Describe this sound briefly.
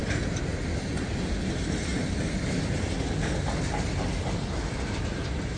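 Freight train cars rolling steadily past at close range: a continuous rumble of steel wheels on the rails.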